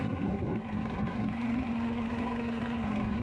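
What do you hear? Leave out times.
Cummins ISL-G natural-gas engine of a New Flyer XN40 Xcelsior CNG city bus idling at a stop, a steady hum with no change in pitch.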